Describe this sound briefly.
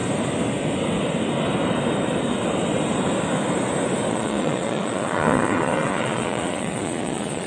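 Sea surf breaking and washing over a rocky shore: a continuous rush that swells several times as waves come in.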